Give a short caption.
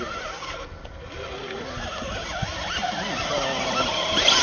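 Radio-controlled rock crawler's electric motor and geared drivetrain whining as it crawls over boulders.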